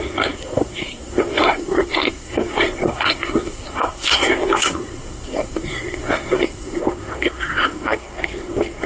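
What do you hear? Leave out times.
Crisp, close-miked crunching and chewing of raw cucumber slices.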